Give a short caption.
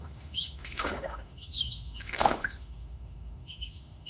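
Ducklings splashing and paddling in a plastic basin of water.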